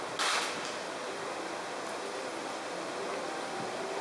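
A single sharp knock or click about half a second in, over steady low background noise.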